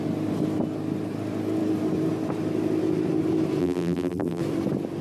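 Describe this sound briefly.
Tuk tuk (auto rickshaw) engine running while it drives, heard from the open passenger cab, its pitch rising and falling with the throttle. A few sharp clicks or knocks come now and then.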